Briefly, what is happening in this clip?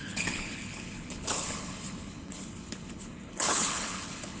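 Badminton rackets striking a shuttlecock in a doubles rally.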